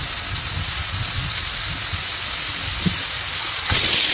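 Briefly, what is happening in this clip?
Pressure cooker on high heat venting steam through its weighted whistle valve: a steady hiss that builds.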